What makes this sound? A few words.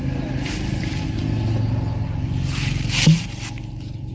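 vehicle engine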